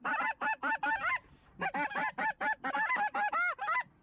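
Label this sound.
goose call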